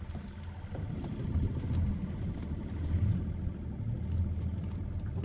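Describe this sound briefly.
Boat motor running steadily with a low rumble.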